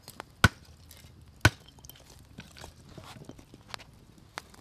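Lumps of charcoal being set onto a small wood fire, knocking and clacking against each other: three sharp knocks in the first two seconds, then a few lighter clicks.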